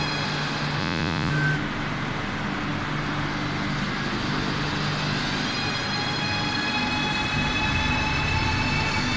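Renfe Cercanías Civia electric commuter train, its traction equipment giving a steady electric whine over a low hum. The whine fades about one and a half seconds in and returns with a rising pitch around five and a half seconds in.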